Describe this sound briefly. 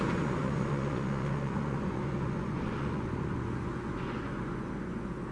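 Sentry 7V8 outdoor warning siren sounding a steady tone, slowly swelling and fading in loudness as its horned head rotates. The uploader thinks it is run on a sharply raised voltage.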